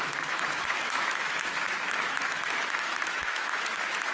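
Audience applauding steadily at the end of a string trio performance, a dense even patter of many hands clapping.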